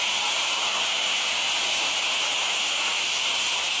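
High-pressure water jet from a car-wash spray lance hissing steadily as it blasts a small rotary tiller clean.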